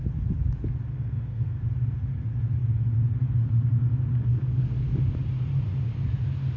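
Low engine rumble of a passing motor vehicle, growing louder to a peak about halfway through and then slowly fading.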